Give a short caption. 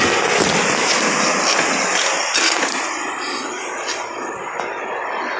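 Bicycle riding over city pavement: wind and road noise with many sharp clicks and knocks as the bike and its handlebar-mounted camera rattle over bumps.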